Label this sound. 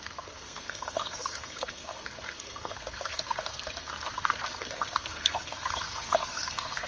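water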